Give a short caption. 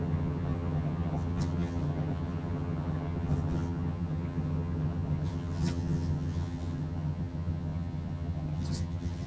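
Car pulling away from a standstill.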